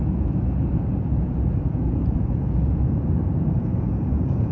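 Mobile crane's diesel engine running steadily with a low rumble while it lowers a heavy gate valve on its hook.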